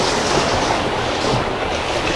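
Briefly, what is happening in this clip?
Small sea waves breaking and washing over the rocks of a jetty, a steady surf wash.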